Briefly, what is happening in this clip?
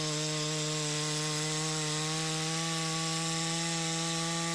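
Two-stroke Echo chainsaw cutting through a large log with an evenly sharpened chain.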